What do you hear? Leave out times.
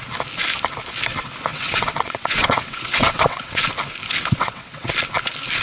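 Footsteps crunching through dry leaf litter on a forest path, with hiking pole tips striking the ground, in a steady walking rhythm.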